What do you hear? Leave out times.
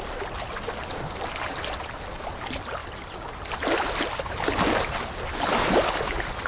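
Water splashing and trickling against a small wooden boat as it moves through a lily-covered lake, with bare feet trailing in the water.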